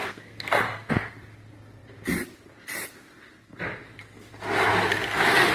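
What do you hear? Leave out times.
Aerosol spray-paint can hissing in several short bursts.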